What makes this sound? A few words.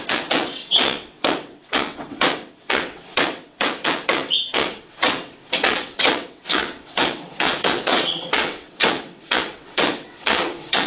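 knocking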